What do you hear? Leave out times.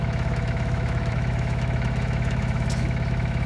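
A small engine idling steadily, with an even hum and no change in speed.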